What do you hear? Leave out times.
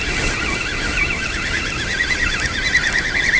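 A continuous chorus of many overlapping animal calls, high-pitched and warbling, rising and falling quickly in pitch.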